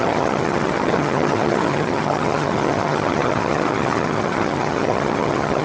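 Steady rush of moving water, an even hiss without a break.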